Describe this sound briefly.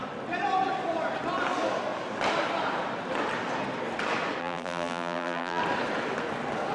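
Ice hockey game in an indoor rink: spectators' voices and chatter throughout, with occasional sharp knocks from play on the ice.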